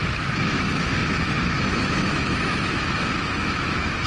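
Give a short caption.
Motorcycle being ridden on the road.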